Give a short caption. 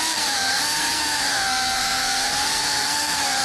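FPV racing drone's brushless motors and propellers whining loudly, heard from on board the drone. Several tones rise and fall together as the throttle changes.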